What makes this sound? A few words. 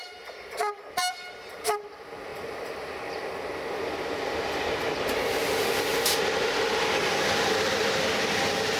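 locomotive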